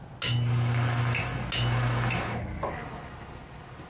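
Homemade 120-volt AC mains-powered e-cigarette fired twice. Each press of the switch sets off a sharp click from its 24-volt AC relay, then a steady low electrical buzz with a hiss as the coil vaporises while he draws: the first lasts about a second, the second about half a second.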